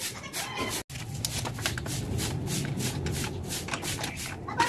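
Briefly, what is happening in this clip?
A rooster crowing a few times, over a run of short metallic clicks as a scissor jack and lug wrench are worked on a car wheel.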